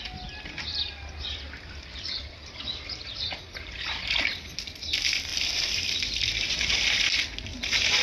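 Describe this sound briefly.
Water sloshing and splashing in short, repeated strokes.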